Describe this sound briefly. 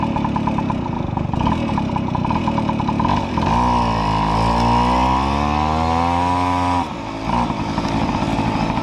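Tomos Targa moped's small two-stroke engine running under way, its note shifting as the throttle opens and closes.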